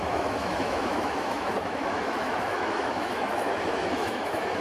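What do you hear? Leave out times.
Electric passenger train passing through the station at speed, its wheels and coaches rushing by on the rails.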